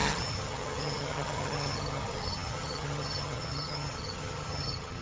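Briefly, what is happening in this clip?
Crickets chirping in an even, steady rhythm over the low steady drone of the crane's engine.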